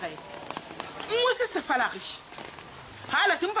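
Speech: a woman talking in two short phrases over a steady background hiss.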